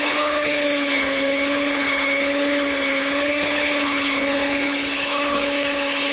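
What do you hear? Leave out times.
Electric hand mixer running steadily with its beaters in brownie batter in a glass bowl.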